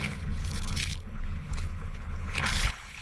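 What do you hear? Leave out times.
Strong wind buffeting an action camera's microphone as a Finn dinghy sails fast.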